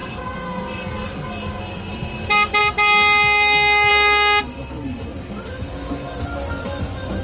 Rue des Platanes, Réunion - 20200624 21H corteges electoral CILAOS
Cortège electoral CILAOS